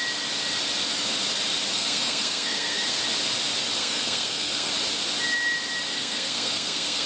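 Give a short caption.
Mazak Megaturn vertical turning center running through a pallet change, a steady machine hiss and hum as the pallet carrying the chuck shuttles into the machine.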